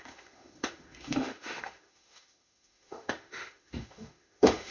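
A spoon stirring thick vegetable soup in a pressure cooker pot, knocking and scraping against the pot in irregular bursts with a short pause in the middle. The loudest knock comes near the end.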